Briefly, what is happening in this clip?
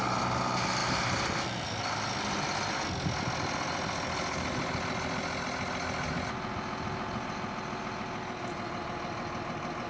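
Allis-Chalmers 8050 tractor's 7.0 L six-cylinder turbo diesel engine running, mostly at a steady idle.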